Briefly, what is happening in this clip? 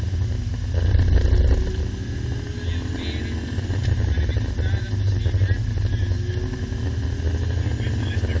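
Lamborghini Gallardo's V10 engine heard from inside the cabin, driven hard on track. Its pitch climbs in repeated rising sweeps as it accelerates and drops away under braking, over a constant heavy rumble.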